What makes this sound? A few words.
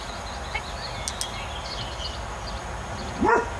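dog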